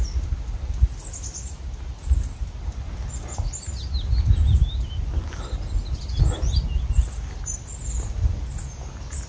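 Small birds chirping and singing, many short high calls, over a low rumble.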